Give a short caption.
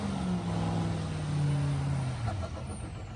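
Lifted GMC Sierra Denali HD's Duramax turbo-diesel V8 at high revs in a one-wheel burnout, tyres spinning in a cloud of smoke. The engine note holds high briefly.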